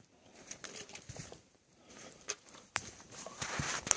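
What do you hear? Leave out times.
Footsteps crunching on a gritty sand-and-gravel dirt trail, mixed with rustling, in irregular bursts with many small sharp clicks.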